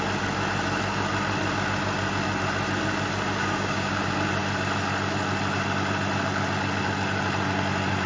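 Perkins four-cylinder diesel engine of an Ebro 460 tractor running steadily at a constant speed.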